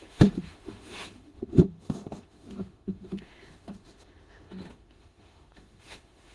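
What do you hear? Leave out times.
A white plastic bucket lid being pried at and handled one-handed: scattered sharp knocks and snaps of stiff plastic.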